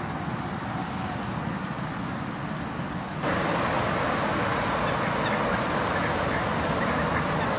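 Two short, high chirps from a small bird, about half a second and two seconds in, over quiet outdoor ambience. The sound then changes abruptly to a louder, steady background of waterfowl calling on a pond.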